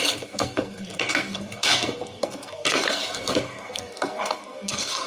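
Metal ladle stirring raw mutton and spice paste in an aluminium pressure cooker: irregular scrapes and knocks of the ladle against the pot's metal sides and bottom.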